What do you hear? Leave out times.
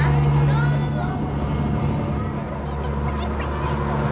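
A passenger ferry's engines droning steadily under way, with a rushing noise.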